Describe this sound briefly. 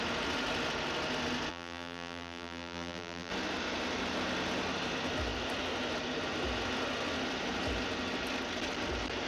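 Steady engine and road noise inside a moving passenger vehicle.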